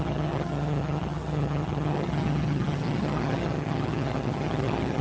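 Yamaha motor scooter's engine running steadily, a constant low hum.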